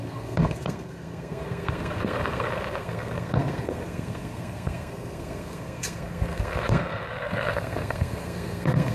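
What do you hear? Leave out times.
Aerial firework shells bursting overhead.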